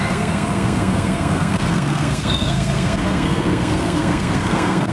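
Battered bajji fritters deep-frying in a large kadai of hot oil, sizzling steadily, over a constant low rumble of street traffic.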